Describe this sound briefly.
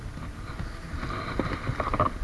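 Wind rumble and rubbing noise on a chest-mounted action camera's microphone, with grass and clothing rustling as the wearer moves.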